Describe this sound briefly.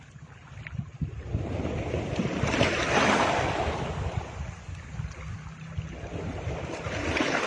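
Background track of ocean surf.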